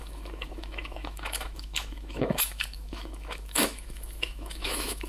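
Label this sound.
eating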